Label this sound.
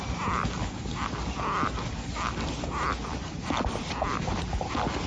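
boots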